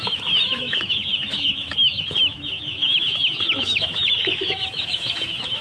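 A large flock of young broiler chicks peeping without pause, many short high chirps overlapping into one continuous chorus.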